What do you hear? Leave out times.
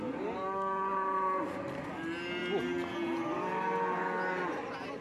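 Cattle mooing: several long, drawn-out calls at different pitches, overlapping one another and following in close succession.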